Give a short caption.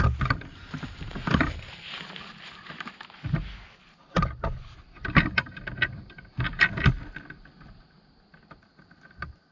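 Rifle and camera gear being handled close to the microphone as the gun is raised to aim.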